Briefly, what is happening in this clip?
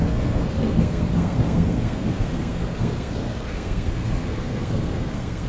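Rolling thunder with steady rain.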